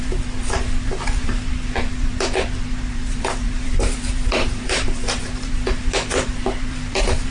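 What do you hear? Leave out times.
Small cardboard jigsaw puzzle pieces tapping and clicking on a floor as they are slid about and pressed into place by hand, in irregular, scattered taps. A faint steady hum runs underneath.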